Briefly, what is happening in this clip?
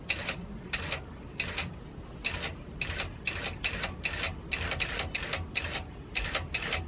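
Longarm quilting machine sewing long basting stitches down the side of a quilt.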